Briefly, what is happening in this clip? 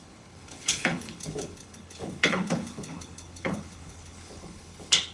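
Wooden handloom clacking and knocking as the weaver readies the shuttle and starts plain weaving: a string of irregular clicks and knocks.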